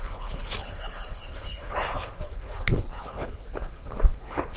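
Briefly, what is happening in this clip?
Insects trilling steadily in one high, even tone.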